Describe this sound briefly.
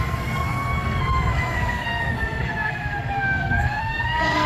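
Fire truck sirens. A Pierce tower ladder's siren wails up and down.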